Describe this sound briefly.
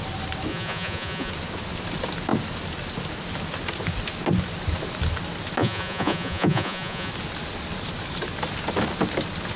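Irregular sharp clicks and knocks, some in quick clusters, over a steady high insect drone.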